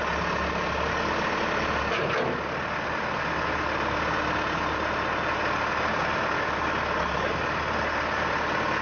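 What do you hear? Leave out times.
John Deere 410G backhoe's 4045TT four-cylinder turbo diesel running steadily while the front loader arms are raised and the bucket tilted hydraulically.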